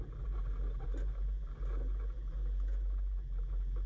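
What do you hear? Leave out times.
Toyota four-wheel drive driving over a rough dirt track: a loud, steady rumble with frequent irregular clatters and knocks as the vehicle jolts over the bumps.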